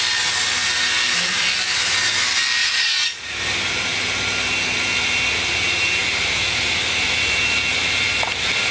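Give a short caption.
Multi-blade rip saw running and ripping a board of green timber: a steady hum and high whine from the spinning blades under the hiss of the cut.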